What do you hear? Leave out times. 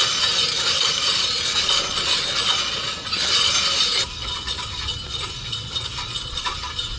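Coffee beans rattling and clinking as they tumble inside a hand-cranked wire-mesh drum roaster turned over a campfire. The rattle is dense and busy for much of the time.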